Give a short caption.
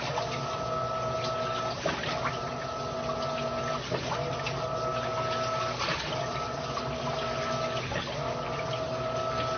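Electrolux LAI17 17 kg top-load washing machine agitating a king-size blanket in water.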